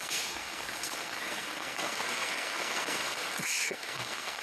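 Rustling and crackling of leaves and undergrowth on a forest walk, with scattered small clicks and one louder brush of foliage about three and a half seconds in.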